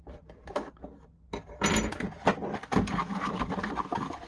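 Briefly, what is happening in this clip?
A cardboard box being opened by hand. First come a few light clicks and scrapes as a blade cuts the packing tape.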